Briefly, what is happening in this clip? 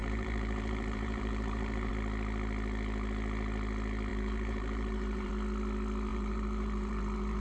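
Dodge Dart rally car's 1.4 MultiAir turbo four-cylinder engine just after starting.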